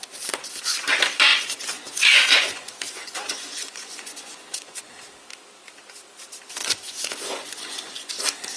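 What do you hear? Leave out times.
A sheet of origami paper rustling and crinkling under the fingers as it is folded and creased into a paper fighter jet, in small irregular crackles.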